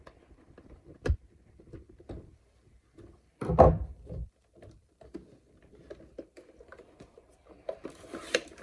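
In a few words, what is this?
robot vacuum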